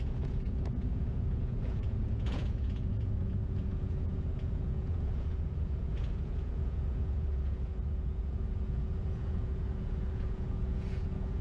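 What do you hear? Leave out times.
Cabin noise of a CRJ-700 taxiing.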